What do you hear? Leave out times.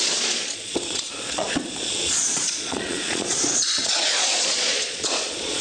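Wooden block rubbed along aluminium foil tape laid over galvanised steel floor sheets, pressing the tape down onto the seam.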